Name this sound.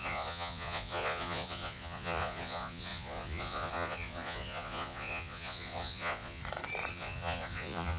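birds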